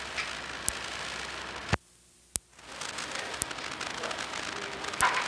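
Steady hiss and crackle of an old home-movie sound track, with scattered sharp clicks. About one and a half seconds in it drops almost to silence for under a second, marked by a click, where the film cuts from one scene to the next.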